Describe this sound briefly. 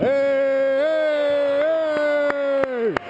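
Basketball game sounds in an echoing gym: a ball bouncing on the hardwood court with players' and spectators' voices.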